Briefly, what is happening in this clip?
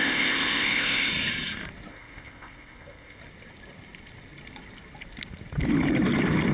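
Scuba diver breathing through a regulator underwater.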